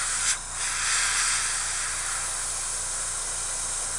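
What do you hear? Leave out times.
Aztek A470 airbrush hissing steadily as it sprays paint, the air rushing louder in several short surges.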